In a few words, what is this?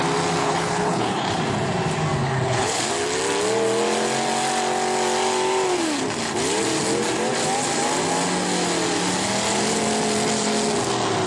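car engine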